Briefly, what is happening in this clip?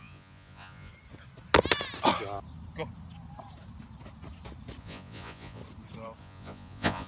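Outdoor field ambience with a steady low rumble, indistinct voices, and a few sharp smacks.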